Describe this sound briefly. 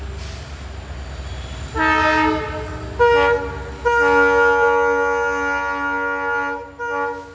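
WDP4D diesel locomotive with its EMD 16-cylinder two-stroke engine running under load while hauling an express.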